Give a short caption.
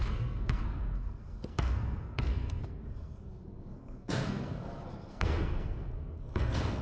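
Basketball being dribbled, about nine sharp bounces on the court floor at an uneven pace, over a steady low rumble.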